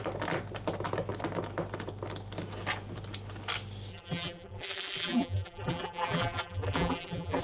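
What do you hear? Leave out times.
Irregular run of small clicks and taps from hands and a screwdriver working on the plastic housing of a Biltema LBS 2600 leaf blower/vacuum as its screws are undone and parts handled.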